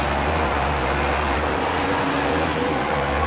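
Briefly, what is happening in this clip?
Heavy diesel tunnelling machinery running steadily inside a tunnel, a low engine hum under a dense mechanical din.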